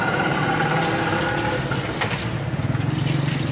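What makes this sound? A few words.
motor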